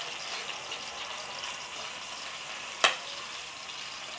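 Sliced garlic and chili sizzling steadily as they fry in an aluminium wok. One sharp knock about three seconds in.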